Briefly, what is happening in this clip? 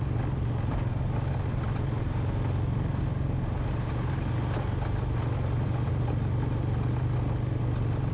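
Honda Recon 250 ATV's single-cylinder four-stroke engine running steadily under way, a constant low drone that holds the same pace throughout.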